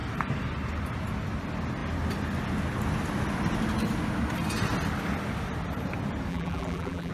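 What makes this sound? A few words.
spoon stirring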